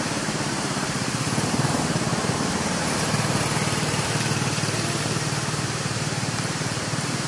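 A steady low engine hum, like a small engine idling, over a steady hiss; the hum fades out near the end.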